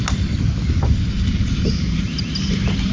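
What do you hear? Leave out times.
Electric trolling motor humming low and steady, with scattered light clicks and knocks from gear being handled in the boat.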